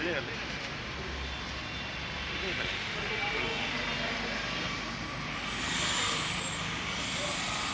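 Indistinct voices of people talking over a steady low rumble and hiss of background noise; the hiss grows louder about five and a half seconds in and drops off suddenly about three seconds later.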